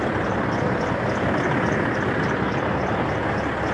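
Semi truck's diesel engine idling steadily just after a cold start, having sat for two weeks, with a faint regular ticking over the running.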